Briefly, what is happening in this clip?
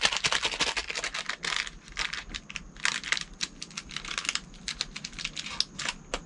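Sapporo Ichiban shio ramen soup-base sachet being torn and crinkled between the fingers as its powder is shaken into the pot.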